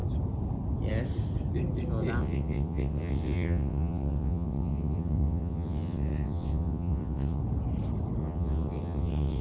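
A steady low outdoor background rumble, with faint, murmured voices about one and a half to three and a half seconds in and again near the end.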